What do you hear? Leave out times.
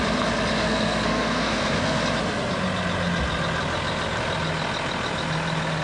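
1984 Mack DM685S dump truck's Mack E6 11-litre inline-six diesel running steadily, its engine note shifting in pitch now and then.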